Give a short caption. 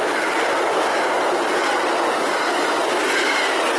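Amtrak GE P42DC diesel locomotive sounding its horn for a grade crossing: a series of long blasts with a few shorter breaks, over a crossing bell ringing steadily.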